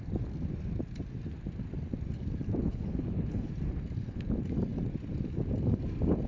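Wind buffeting the microphone of a phone carried on a moving bicycle: a steady low rumble, with scattered faint ticks and rattles.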